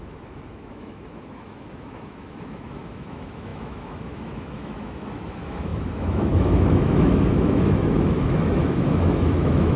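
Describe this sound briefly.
Old electric commuter train rolling along the platform.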